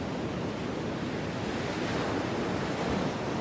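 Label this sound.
ocean waves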